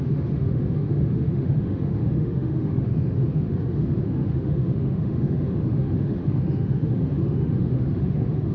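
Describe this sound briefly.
Steady cabin noise inside a Boeing 787-8 airliner in cruise: a constant low rumble of engines and airflow.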